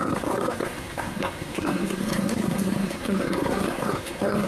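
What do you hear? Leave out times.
Tabby cat eating shredded wet chicken-and-duck cat food from a stainless steel bowl.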